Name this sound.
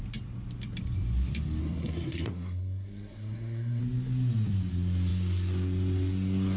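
vehicle engine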